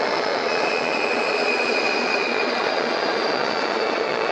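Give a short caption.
Renfe Cercanías electric commuter train running into an underground station.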